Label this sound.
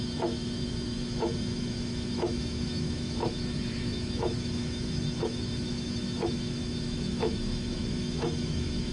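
ticking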